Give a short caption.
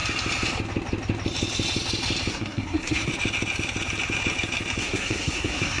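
A manual wood lathe runs with a steady, fast-pulsing low drone, and a hand-held turning chisel scrapes and shaves the spinning wooden vase blank.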